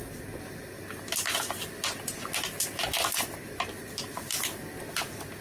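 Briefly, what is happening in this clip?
Paper bag of vital wheat gluten crinkling and crackling as it is tipped and shaken out into a glass bowl, the powder sliding out.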